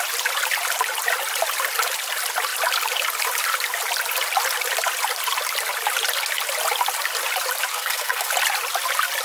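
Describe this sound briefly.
Forest river flowing steadily: a continuous splashing and trickling of water, with no deep rumble underneath.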